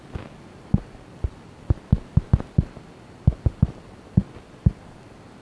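Fingertip taps on a phone's touchscreen, picked up by the phone's own microphone. About a dozen short, dull taps come at an irregular typing pace as a word is typed on the on-screen keyboard.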